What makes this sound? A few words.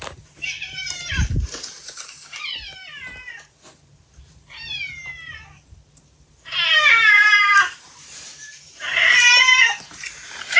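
cat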